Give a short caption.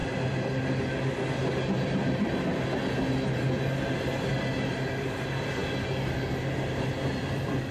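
Empty steel coal hopper cars rolling past close by, wheels rumbling on the rails with a steady squealing whine.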